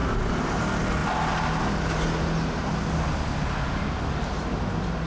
Entrance to traditional markets, Road around the corner, Discharge, Small alley, Traditional Market, Traffic Sound
Sony PCM D50